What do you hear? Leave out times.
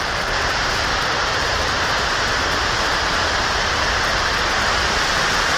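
Floodwater pouring over a curved concrete dam spillway and churning in the whitewater below: a steady rushing noise that grows gradually louder.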